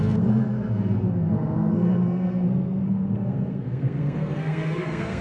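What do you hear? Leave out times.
Stock-car engine running on a dirt race track.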